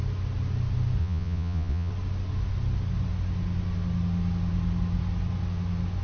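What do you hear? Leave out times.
A low, steady rumbling drone with faint, slowly wavering tones above it: an eerie ambient sound bed.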